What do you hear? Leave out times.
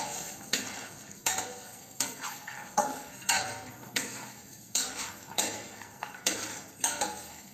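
A metal spatula stirs and scrapes chana dal, peanuts, green chillies and garlic frying in oil on a low flame in a stainless-steel kadai.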